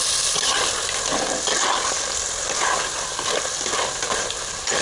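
Crab pieces and freshly added spice powders sizzling in hot oil in a pot while a slotted metal spoon stirs them, with occasional sharp clicks and scrapes of the spoon against the pot.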